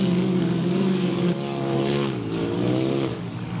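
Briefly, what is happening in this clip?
Side-by-side UTV engines racing on a dirt track, revving up and dropping back over and over as they accelerate and ease off through the turns.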